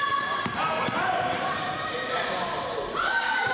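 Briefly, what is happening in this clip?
Basketball game sounds in a large gym: a ball bouncing on the hardwood floor with repeated thuds, amid players and spectators calling out and shouting.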